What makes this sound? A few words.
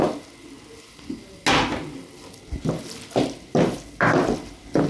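stirring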